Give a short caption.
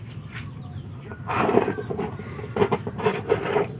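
Chickens clucking.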